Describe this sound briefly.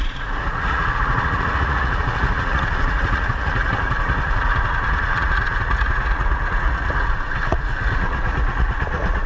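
KTM 690 Enduro R's single-cylinder engine running steadily under way on a dirt track.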